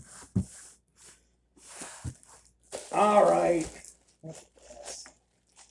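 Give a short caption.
Clear plastic packaging bag crinkling and cardboard box rustling in short, irregular bursts as a new toaster is lifted out of its box and handled in its wrapping.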